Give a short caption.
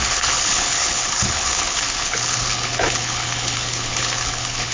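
Mixed vegetables sizzling in a hot cast iron skillet, with a few light scrapes and taps of a spatula stirring them.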